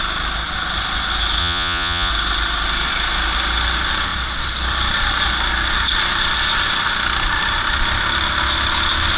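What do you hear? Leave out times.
Go-kart engine running continuously as the kart is driven at speed around the track, heard close up from on board, with a low wind rumble on the microphone and a steady high-pitched whine over the engine noise.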